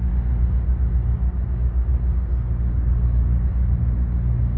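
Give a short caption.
A steady low mechanical hum with a rumble underneath, even in pitch throughout.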